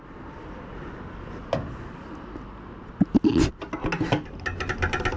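Petrol pump nozzle being worked at a motorcycle's fuel filler: a few sharp knocks of metal on the tank about halfway through, then a fast run of ticks as the tank is filled.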